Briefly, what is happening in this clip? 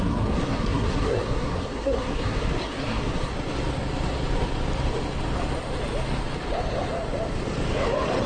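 A motorcycle engine running steadily while riding at road speed, with continuous road and wind noise.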